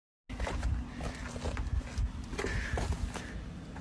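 Footsteps on gravel with wind rumbling on the microphone, after half a second of complete silence at the start.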